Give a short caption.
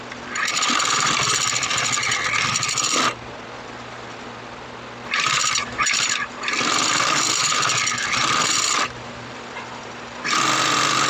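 Industrial sewing machine stitching black webbing onto a heavy PVC vinyl tarp, running in short bursts that start and stop.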